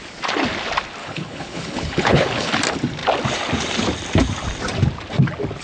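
Water slapping and splashing against a boat's hull in irregular bursts, the loudest near the end, with wind on the microphone.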